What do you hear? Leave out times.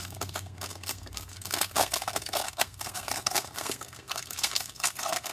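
Clear plastic wrapper around a stack of trading cards crinkling and tearing as it is pulled open by hand.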